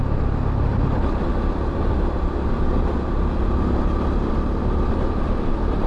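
Motorcycle cruising at highway speed: the engine runs steadily under loud wind rush on the helmet-mounted microphone.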